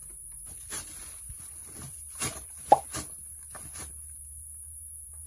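A run of about eight irregular knocks and taps over some three seconds, the loudest with a short ring about three seconds in, then they stop. A steady high hiss runs underneath.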